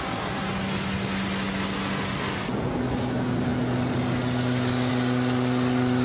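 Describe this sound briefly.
Cars driving at speed: a steady engine drone over wind and road noise.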